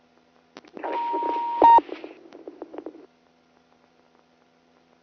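Police radio transmission: a burst of static with a steady beep tone through it, loudest as the tone ends about two seconds in. The channel cuts off about three seconds in and goes quiet.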